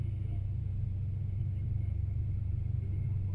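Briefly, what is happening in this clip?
A Jeep's engine and drivetrain running with a steady low rumble as it drives slowly over beach sand, heard up close from a camera mounted on its hood.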